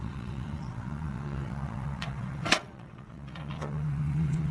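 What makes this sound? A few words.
vehicle engine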